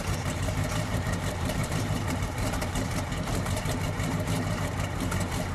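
A 1971 Dodge Charger Super Bee's factory 426 Hemi V8 idling steadily, its exhaust pulsing from the twin tailpipes.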